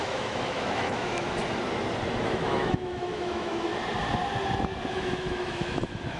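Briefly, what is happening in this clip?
E231 series electric train running past: steady wheel-on-rail noise with the whine of its traction motors.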